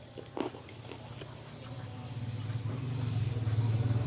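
A metal spoon clicks once against the plate about half a second in. Then a low engine drone grows steadily louder over the next few seconds, a motor vehicle approaching.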